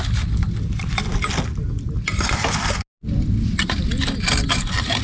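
Lumps of charcoal clinking, knocking and scraping as metal tongs set them into a small steel fire stand: a run of light, irregular clicks over a low steady rumble, with a brief dropout just past halfway.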